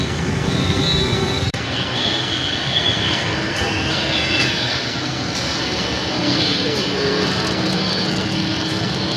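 Street traffic in a jam: engines of scooters, motorcycles and cars running in a steady din, with several horns honking in short blasts during the first half.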